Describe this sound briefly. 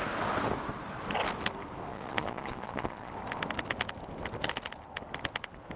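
Wind rushing over the microphone of a moving bicycle, with car traffic close alongside.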